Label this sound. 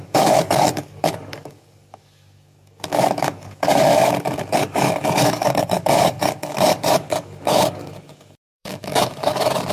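frost scraping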